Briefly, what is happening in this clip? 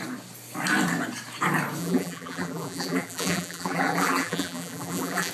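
Boston Terriers, an adult dog and his puppies, play-growling at each other in repeated short bursts, with a few sharp clicks among them.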